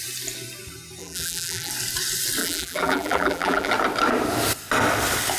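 Water poured into a hot pan of frying onion-tomato masala, hissing and sizzling, then the mixture stirred with a wooden spatula; the sizzle and stirring grow louder and crackly about three seconds in.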